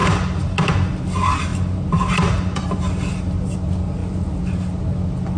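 Spatula scraping and stirring scrambled eggs in a frying pan, with several sharp scrapes in the first two and a half seconds and then softer rubbing. A steady low hum runs underneath.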